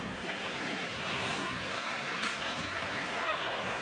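Steady noisy hubbub of a game in progress: mixed crowd and playing-surface noise with scattered faint knocks, and a short squeak about three and a half seconds in.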